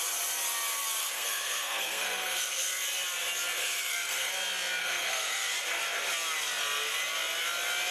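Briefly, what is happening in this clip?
Corded circular saw making a long rip cut lengthwise through a wooden board, taking it down to 10 inches wide. A couple of clicks.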